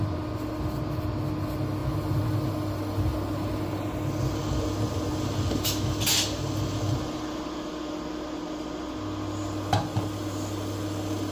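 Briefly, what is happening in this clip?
Induction cooktop heating a steel double boiler: a steady electrical hum over its cooling fan.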